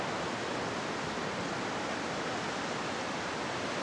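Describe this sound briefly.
Surf washing onto a shallow sandy beach.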